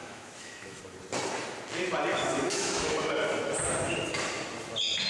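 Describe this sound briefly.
Badminton rally: sharp racket strikes on the shuttlecock, brief shoe squeaks on the hall floor and players' calls, all echoing in a large sports hall.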